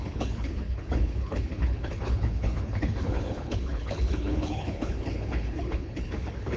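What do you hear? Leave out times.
Freight train's boxcars and tank cars rolling past on steel wheels: a steady heavy rumble with continual clicking of wheels over the rail.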